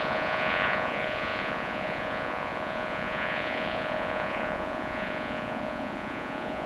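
Eurocopter EC155 twin-turbine helicopter in flight: steady rotor and engine noise with a constant whine.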